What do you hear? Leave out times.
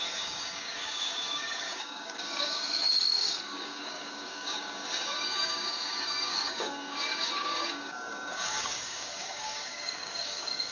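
Band saw running and cutting through a thick block of wood, with a steady high whine and rasp from the blade and a few brief dips in loudness.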